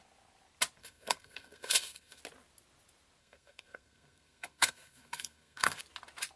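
Scattered light clicks and taps, about ten spread irregularly, from small craft supplies being handled: a plastic embellishment organizer and metal tweezers on a craft mat while a brad is picked out. A short rustle near the end.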